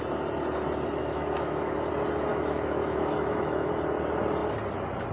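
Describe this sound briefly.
Yamaha Aerox V2 scooter's 155 cc single-cylinder engine running steadily on the move, under a steady rush of wind and road noise.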